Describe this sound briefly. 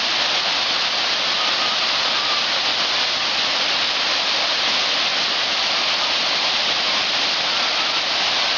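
Waterfalls cascading down a rock face onto the stony track bed, a steady, unbroken rush of falling water.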